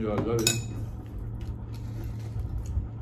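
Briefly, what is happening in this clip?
Irregular clinks and taps of spoons and crockery as golgappas are filled and eaten in a hurry, with a couple of brief vocal sounds from the eaters.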